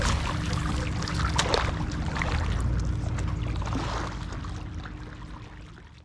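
Lakeside marina ambience: a low steady rumble with water sounds and a faint steady hum, with a few light knocks. It fades out over the last two seconds.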